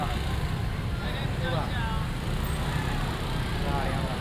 Sec., Jiangning Rd., 板橋區, New Taipei City - Walking in the traditional market
Walking through the traditional market, Cries of street vendors, A large of motorcycles and people are moving in the same street